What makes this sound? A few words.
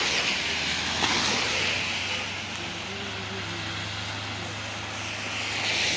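road traffic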